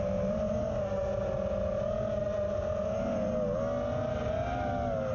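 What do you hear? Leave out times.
FPV racing quadcopter's brushless motors and propellers whining in flight, as picked up by the onboard action camera's microphone. The whine is steady and its pitch wavers, dipping briefly a few times with throttle changes, over a low rumble.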